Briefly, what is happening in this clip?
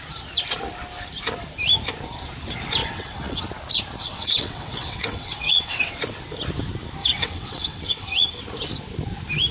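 Small birds chirping and twittering throughout, with irregular crinkling, rustling and sharp clicks from paper and dry kindling being stuffed into a clay-and-brick stove's firebox.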